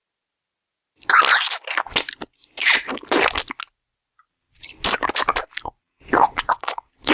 Sound effects > Natural elements and explosions
Squishes for Mud, Fruit, and Blood
Squishing noises made by my own horrible mouth. Useful for mud, fruit, goo, ooze, and all manner of disgusting substances.
swamp, muck, wet, gore, squirting, squishy, disgusting, blood, goo, squirt, ooze, squirming, squirm, vile, squishing, squish, gross, yuck, fruit, yucky, mud